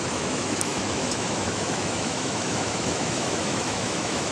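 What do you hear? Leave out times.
Small mountain stream rushing over stones, a steady even hiss of running water.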